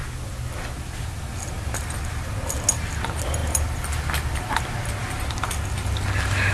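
Scattered small clicks, taps and rustles of things being handled close by, over a steady low hum.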